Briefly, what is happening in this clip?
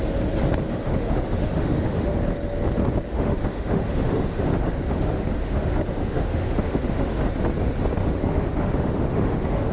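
Motorcycle running at a steady cruising speed of about 50–60 km/h, the engine's drone mixed with loud wind and road noise.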